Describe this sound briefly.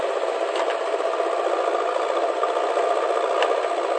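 Diesel engine of a JCB 3DX backhoe loader running steadily under load while it digs and loads soil, with the tractor running alongside.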